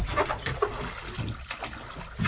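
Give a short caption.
Water splashing and sloshing at the side of a boat as a tope shark is let go back into the sea over the gunwale, in irregular bursts over a low rumble.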